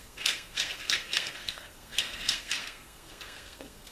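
Small plastic wheels of a toy car, the Transformers Earthrise Sunstreaker in car mode, rolling back and forth across a mat: a run of quick rolling swishes, a couple a second, dying down after about three seconds.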